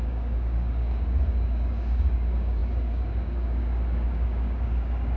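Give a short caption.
Tokyo Metro 16000 series electric train pulling away from the station and accelerating into the tunnel, heard from the cab: a steady low rumble of the running train.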